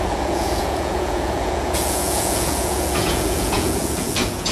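Hankyu train's double sliding passenger doors closing at a station stop, over the steady low hum of the stopped train. A hiss starts about two seconds in, then the door panels slide shut with a few rattling clicks near the end.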